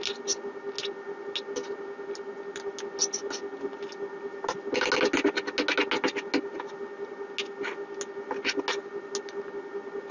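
Wooden spatula and fork scraping and tapping against a non-stick wok and a plastic food container while noodles are scooped out: faint scattered clicks and scrapes, with a louder flurry a little past halfway. A faint steady hum runs underneath.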